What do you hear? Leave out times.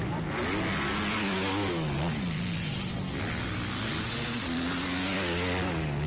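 Several motocross dirt bikes' engines revving up and down as the bikes race over a dirt track, their pitch rising and falling again and again with the throttle.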